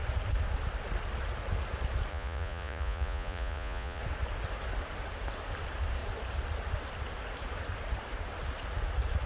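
Shallow forest creek flowing over rocks, a steady rushing of water, with a fluctuating low rumble underneath.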